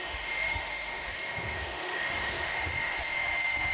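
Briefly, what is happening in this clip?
Airbus A320 jet engines running as the airliner rolls along the runway.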